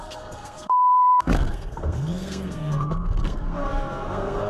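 Car crash noise heard from inside the car, with rumbling and scraping noise. About a second in, a short one-tone censor beep cuts in. The loud crash noise then resumes suddenly, carrying a tone that rises and falls.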